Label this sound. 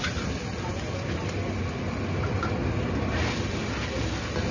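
wok stirring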